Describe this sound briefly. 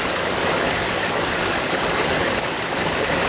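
Heavy rain falling steadily on forest foliage, with gusts of wind rumbling low.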